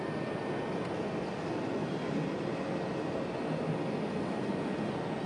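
Steady, even din of a busy exhibition hall, with a faint high steady whine over it.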